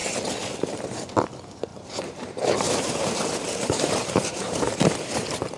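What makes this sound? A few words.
packing peanuts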